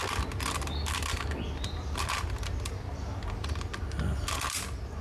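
A plastic Latch Cube puzzle being turned by hand: a run of irregular clicks and clacks as its layers are twisted, the loudest about four and a half seconds in.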